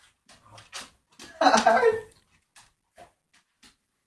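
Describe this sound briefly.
Two dogs play-fighting on a wooden floor: scattered short clicks and scuffles of paws and claws.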